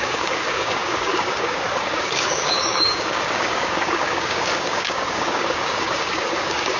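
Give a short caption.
Steady sound of running water, like a small stream, with short bird chirps now and then.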